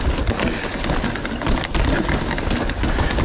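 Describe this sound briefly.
Mountain bike being ridden over rocky trail: irregular clicks, knocks and rattles from the bike and tyres over rock, with wind buffeting the microphone.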